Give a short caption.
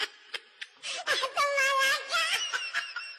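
A person laughing hard in rapid, high-pitched bursts.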